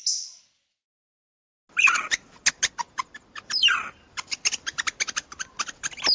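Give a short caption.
A run of animal calls.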